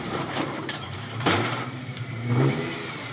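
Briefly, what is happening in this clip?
Rock crawler buggy's engine running at low speed, revving up in short bursts as the buggy crawls down a steep rock ledge.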